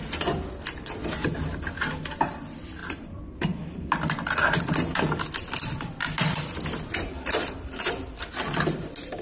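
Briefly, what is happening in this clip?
Clinks, taps and scrapes of a screwdriver and glass panes against a rusty metal lamp frame being taken apart.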